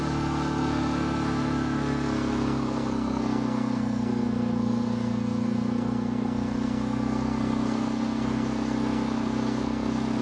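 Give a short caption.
Detroit Diesel 8V71 two-stroke V8 running away at overspeed, with water from a hose being drawn into its blower. The engine runs loud and steady.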